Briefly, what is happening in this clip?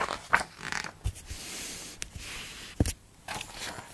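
Pages of a large picture book turned and handled: faint paper rustling and scraping.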